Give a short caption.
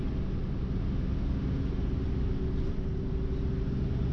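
Inside a moving city bus: a steady low engine drone with road and tyre rumble, holding an even level throughout.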